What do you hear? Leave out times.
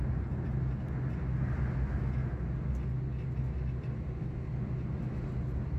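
Inside the carriage of a V/Line diesel passenger train running at speed: a steady low drone of the train with wheel and track noise, unbroken throughout.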